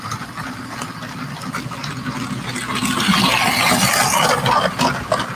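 LEGO 60197 passenger train running on plastic track, its Powered Up motor whirring and its wheels rattling with small clicks over the track. The sound grows louder from about two seconds in, then fades near the end.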